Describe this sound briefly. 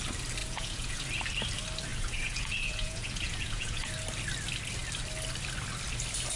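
Water steadily trickling and dripping into a garden pond.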